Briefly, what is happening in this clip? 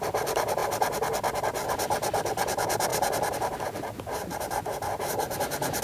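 Felt-tip pen scribbling on card, colouring in with quick back-and-forth strokes and a few short pauses.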